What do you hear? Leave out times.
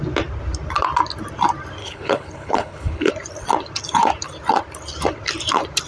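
Baked clay roti being bitten and chewed right at a lapel microphone: a run of sharp, gritty crunches.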